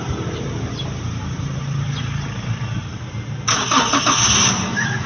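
Car engine idling with a steady low hum. About two-thirds of the way through, a loud hiss lasting about a second cuts across it.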